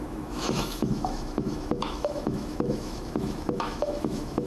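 Quiz-game countdown timer: steady ticking about three times a second, with short plucked notes mixed in.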